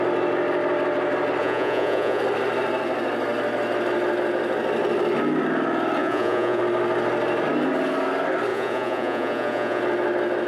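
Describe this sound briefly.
Motorised toy pickup truck running.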